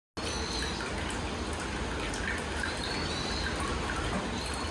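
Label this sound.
running water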